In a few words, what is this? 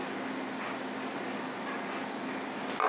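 camera handling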